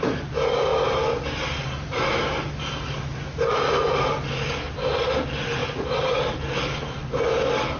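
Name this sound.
breathing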